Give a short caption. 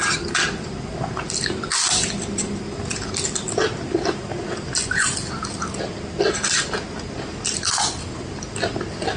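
Close-miked eating sounds of rice and curry eaten by hand: chewing, with many small wet mouth clicks and smacks.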